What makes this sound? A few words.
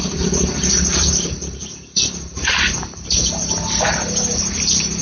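insect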